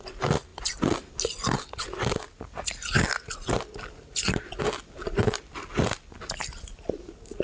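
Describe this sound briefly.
Close-up chewing of refrozen shaved ice coated in matcha powder.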